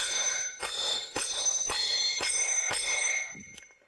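Six rapid shots from a Glock 17 9mm pistol, about two a second, each answered by the ringing clang of an AR-500 steel target. A few small clicks follow near the end.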